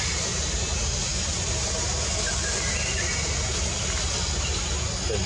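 Steady outdoor forest ambience: a low rumble under an even hiss, with a few faint short high calls.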